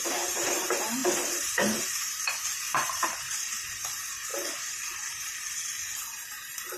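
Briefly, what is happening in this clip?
Nasi goreng (fried rice) sizzling in a hot nonstick frying pan as a wooden spatula stirs and scrapes it.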